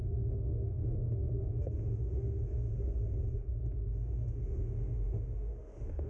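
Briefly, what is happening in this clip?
Riding noise from a bicycle rolling along asphalt: wind buffeting the handlebar-mounted camera's microphone and tyre rumble, a steady low rumble with a constant hum.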